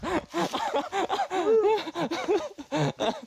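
People's voices calling and exclaiming, one short loud cry after another, without clear words.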